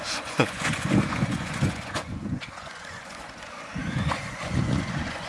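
Radio-controlled toy cars running on a wet, gritty path, with uneven gusts of wind buffeting the microphone.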